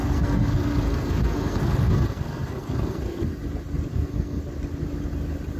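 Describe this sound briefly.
Audi A3 1.6 TDI's four-cylinder diesel engine idling steadily.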